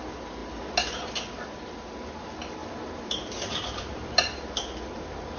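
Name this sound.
cutlery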